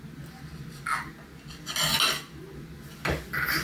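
Cutlery clinking and scraping against dishes at a meal table: a few short, separate clatters, the sharpest about two seconds in.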